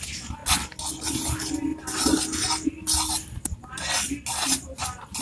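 Metal wire whisk beating yogurt and condensed milk in a bowl, its wires scraping and clinking against the bowl in quick strokes, about two a second. Faint.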